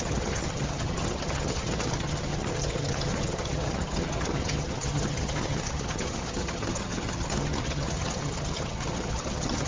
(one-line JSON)
{"title": "Mooste Estonia, rain on ice on snow", "date": "2011-01-17 17:07:00", "description": "terrible weather, rain on ice on snow", "latitude": "58.16", "longitude": "27.19", "altitude": "50", "timezone": "Europe/Berlin"}